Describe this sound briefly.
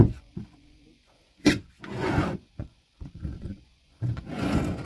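Steel angle-iron pieces being handled and set up on a workbench.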